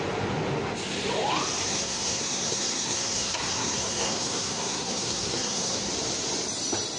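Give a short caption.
Plywood edge trimming saw running and cutting the edges of a stack of plywood sheets: a steady, loud machine and sawing noise.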